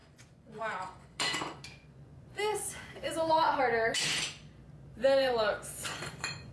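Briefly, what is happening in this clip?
Hammer striking a masonry chisel to chip old ceramic tile off a countertop.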